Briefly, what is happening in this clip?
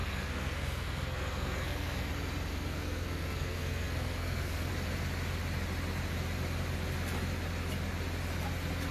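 Engine of a mobile scrap-car press and its loader crane running steadily with a deep hum, as the grapple handles wrecked cars.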